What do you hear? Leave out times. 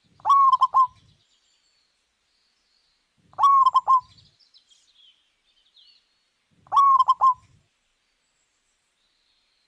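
Zebra dove (perkutut) cooing.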